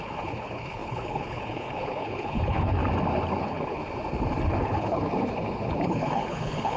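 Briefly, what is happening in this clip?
Scuba regulator breathing underwater, heard through the camera housing.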